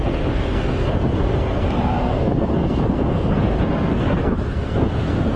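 Wind buffeting the microphone on a moving motorcycle, a steady rushing noise over the engine and surrounding traffic.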